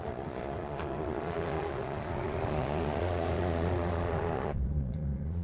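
A motor vehicle's engine and road noise swelling up close for several seconds. About four and a half seconds in it cuts off abruptly to the low, steady hum of a car engine.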